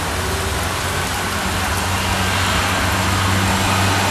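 Steady outdoor storm ambience: an even rushing hiss over a low steady hum, growing slightly louder toward the end.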